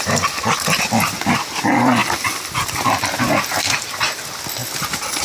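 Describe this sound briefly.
A rottweiler-mix puppy and its collie-mix mother play-fighting.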